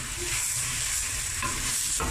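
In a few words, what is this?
stirring pot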